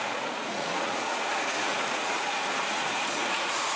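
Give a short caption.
Small combat robots' electric motors whirring in a loud, steady din, with a few sharp knocks of robots hitting each other or the arena.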